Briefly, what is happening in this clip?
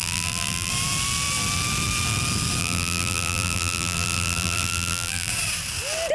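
Zip-line trolley pulleys running along the steel cable: a whine that slowly rises in pitch as the rider picks up speed, over a heavy rush of wind on the microphone.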